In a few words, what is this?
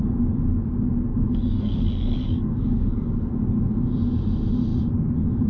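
dog snoring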